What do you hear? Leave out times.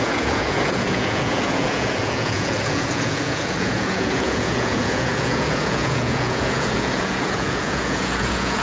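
JEP O-gauge tinplate 2-B-2 electric locomotive running on tinplate track.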